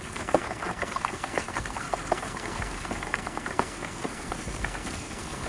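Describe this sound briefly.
Coated chicken pieces deep-frying in hot oil in a pan: a steady, dense sizzle and crackle with scattered sharp pops of spitting oil.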